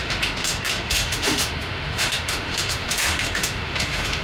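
Foil trading-card pack crinkling and tearing as it is pulled open by hand: irregular crackles, with the loudest about three seconds in.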